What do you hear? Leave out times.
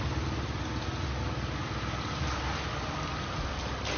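Steady rain falling on a street.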